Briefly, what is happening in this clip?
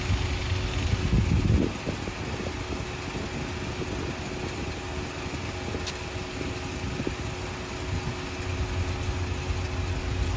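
Passing lake freighter's engine running with a steady low hum.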